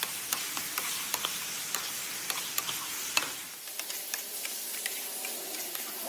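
Pork and vegetables in sauce being stir-fried in a pan with a wooden spatula: faint sizzling with small irregular clicks and scrapes of the spatula.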